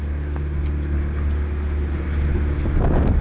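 A steady low machine hum, with rough rumbling noise on the microphone starting a little over two and a half seconds in.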